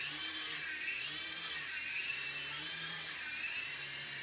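Electric motor and rotor whine of a UDI/RC U12S micro RC helicopter hovering, a high drill-like whine with a lower hum beneath. The pitch swings up and down about once a second as the rotor speed changes.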